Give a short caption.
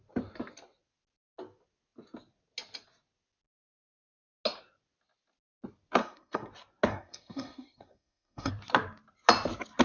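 Scattered clicks, taps and knocks of plastic and metal parts being handled as a push mower's plastic fuel tank and fuel line are refitted to the engine.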